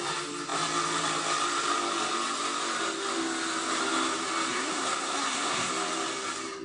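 DeWalt cordless circular saw running steadily as it cuts through half-inch OSB board along a straightedge guide, with a brief dip just before half a second in; the motor winds down near the end.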